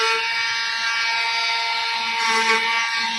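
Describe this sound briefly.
Small handheld rotary tool with a wire-brush bit running at a steady high-pitched whine. The tone swells in short spells as the brush is pressed against a pinball coil's wire terminal lug.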